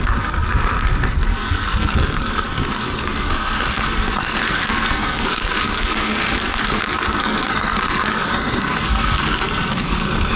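Wind buffeting the microphone, with scattered crackles from the tyre of an Inmotion V11 electric unicycle rolling over a dirt trail.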